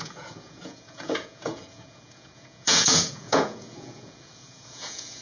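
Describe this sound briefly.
Pneumatic nailer firing into a plywood panel.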